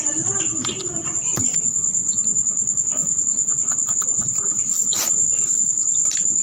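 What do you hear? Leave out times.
Crickets chirping in a steady high trill.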